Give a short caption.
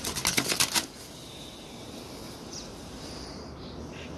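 A steady machine hum.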